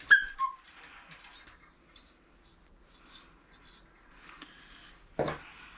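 Border Collie gives one short, high yelp falling in pitch about half a second in, as a dematting rake tugs at the matted hairs of her sensitive tail. Soft scraping strokes of the rake through the fur, and a clunk near the end as the tool is set down on the grooming table.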